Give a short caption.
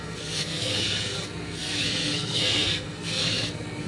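Wood copy lathe's motor running steadily, with repeated harsh rasping and rubbing sounds.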